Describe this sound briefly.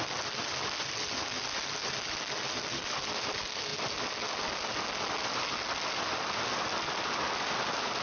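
A long string of firecrackers going off in a dense, continuous crackle.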